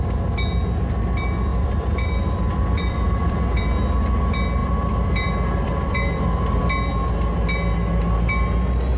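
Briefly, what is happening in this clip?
CSX freight train's diesel locomotives approaching and passing close by.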